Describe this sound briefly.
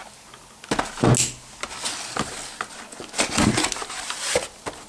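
Handling noise from unboxing a PLA filament spool.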